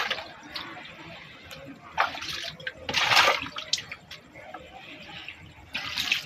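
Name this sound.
water splashing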